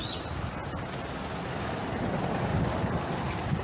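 Wind blowing across the microphone: a steady rushing noise.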